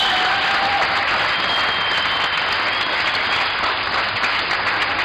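Audience applauding steadily in a big hall, with one shout falling away at the very start.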